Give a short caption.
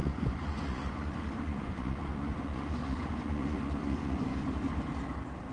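Union Pacific GE AC4400CW (CW44AC) diesel-electric locomotive running light at low speed.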